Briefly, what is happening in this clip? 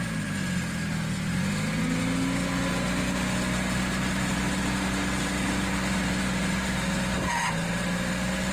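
Toro Workman 3200 utility vehicle's engine running.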